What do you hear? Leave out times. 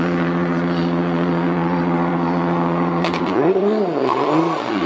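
Drift car's engine idling steadily.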